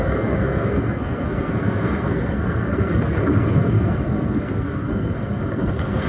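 Steady engine and tyre noise heard from inside a moving car's cabin. Near the end, a brief loud whoosh swells and fades as an oncoming truck passes close by.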